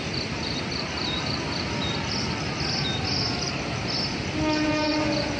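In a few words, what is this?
train horn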